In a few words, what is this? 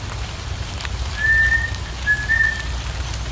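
whistling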